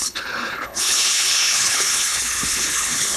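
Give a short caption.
A person blowing up an inflatable globe ball by mouth.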